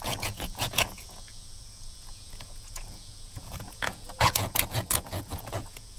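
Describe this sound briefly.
Knife cutting and scraping as a catfish is filleted, in repeated runs of short scraping clicks. Behind it is the steady high drone of insects.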